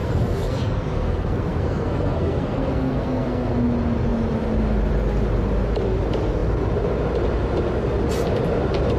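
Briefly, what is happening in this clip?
RVZ-6 two-car tram running past close by, its running gear rumbling on the track.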